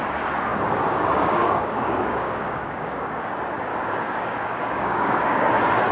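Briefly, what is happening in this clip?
Steady rushing noise of road traffic, swelling and fading as vehicles pass.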